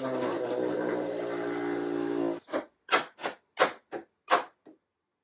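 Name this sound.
screwdriver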